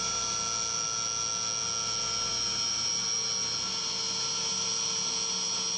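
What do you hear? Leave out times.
CNC vertical milling machine cutting aluminium with an end mill under flood coolant: a steady high spindle whine over the noise of the cut.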